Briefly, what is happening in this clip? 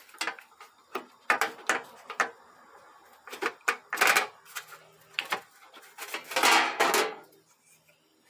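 Hands working on a 6T40 automatic transmission valve body and its solenoid block on a sheet-metal drip tray. Plastic and metal click, rub and scrape.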